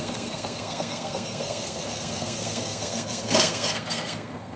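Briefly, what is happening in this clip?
DoAll vertical metal-cutting bandsaw running, its blade cutting through a steel tube pushed in by hand.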